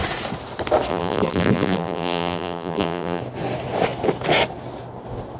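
Handling noise: rustling and a cluster of sharp clicks as the recording phone is moved and steadied, loudest just before one and a half seconds in, with more rustling around three and a half to four and a half seconds in.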